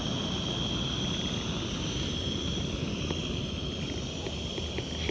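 Remote-canister gas camping stove burning under a cook pot, a steady hiss with a low rumble and a thin high tone, with a few faint clicks near the end.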